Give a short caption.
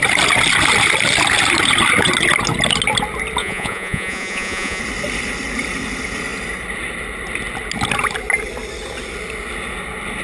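A scuba diver breathing through a regulator, heard underwater.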